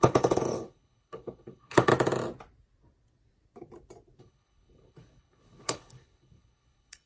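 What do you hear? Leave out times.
AA rechargeable batteries and the battery compartment of a Sea & Sea YS-D2 underwater strobe being handled during a battery swap.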